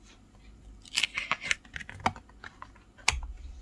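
Large oracle cards being handled: faint sliding and rustling of card stock as one card is moved off the front of the deck, with a sharper click near the end.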